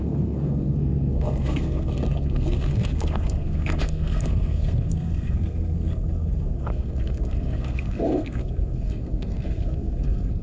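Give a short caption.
Boat's engine idling with a steady low hum.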